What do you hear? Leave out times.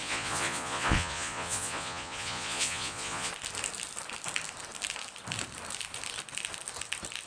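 Steady rain falling, a continuous pattering of drops on wet ground and surfaces.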